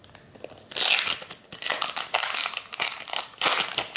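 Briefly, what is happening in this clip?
Plastic-foil wrapper of a Panini Mosaic trading-card pack crinkling and tearing as it is opened by hand.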